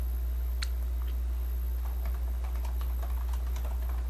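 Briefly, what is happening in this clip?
Irregular light clicks and taps of a computer keyboard being typed on, over a steady low hum.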